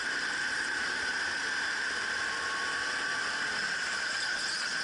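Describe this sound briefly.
Indoor racing go-kart running at race pace, with a loud, steady high-pitched whine and a fainter motor note that rises and falls.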